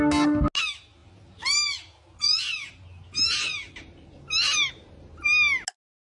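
A young kitten mewing five times: short, high-pitched calls about a second apart, each rising then falling in pitch.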